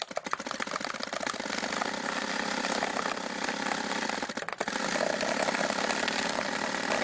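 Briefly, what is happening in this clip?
Paintball Gatling gun firing one long continuous burst. The rapid individual shots blur into a steady stream.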